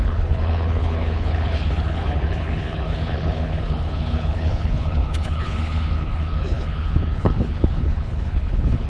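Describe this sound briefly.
Propeller aircraft engine running at a steady pitch, a continuous low drone, with people's voices over it.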